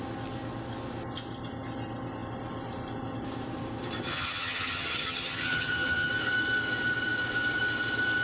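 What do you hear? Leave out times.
Marvel MV460 vertical band saw running and sawing through square steel tubing.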